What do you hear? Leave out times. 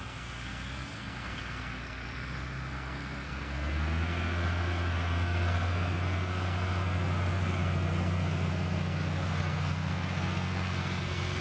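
Fendt Favorit 512 C's six-cylinder diesel engine working under load, pulling a four-furrow reversible plough with a front packer.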